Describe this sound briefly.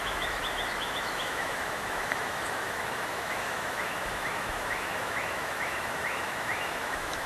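Outdoor ambience.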